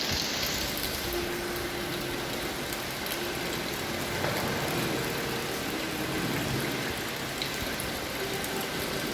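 Fountain water splashing steadily into a koi pond.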